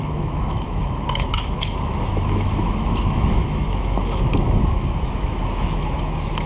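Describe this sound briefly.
Steady wind and road noise while riding an e-bike through city traffic, with a low rumble underneath.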